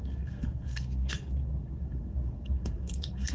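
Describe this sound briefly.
Short scattered clicks and scratches of a metal hook weeding tool picking unwanted adhesive vinyl off its backing sheet, over a low steady hum.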